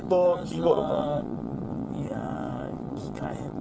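Steady low drone of road and engine noise inside a moving car's cabin, with voices over it in the first second and a half.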